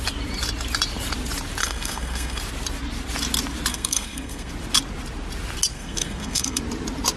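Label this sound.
camping stove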